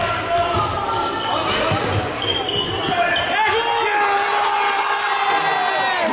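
Futsal ball and players' feet thudding on a sports-hall floor under spectators' shouting. About halfway through, many voices break into long, held shouts of cheering that carry on to the end.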